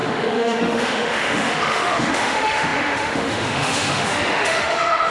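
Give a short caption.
Game sounds in an indoor sports hall: several voices calling out at once over the hall's echo, with scattered sharp knocks of ball play.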